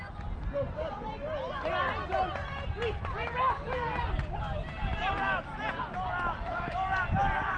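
Several voices of players on the sideline overlap, calling out and talking to each other throughout.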